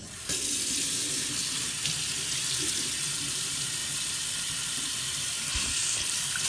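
Kitchen tap running full into a stainless steel sink, the stream splashing over a mud crab held under it to rinse it. The water comes on about half a second in, runs steadily, and cuts off just before the end.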